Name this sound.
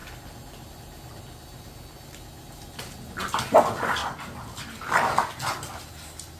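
dog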